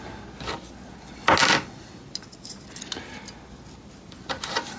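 A small hard-plastic part from a pump's pressure-switch housing clatters onto a tabletop about one and a half seconds in, the loudest sound, with a brief rattle. Faint clicks of small plastic switch parts being handled follow.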